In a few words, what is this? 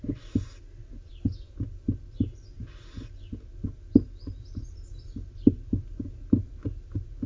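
barn owl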